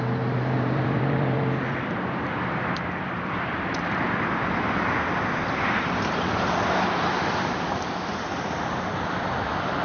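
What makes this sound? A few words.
locomotive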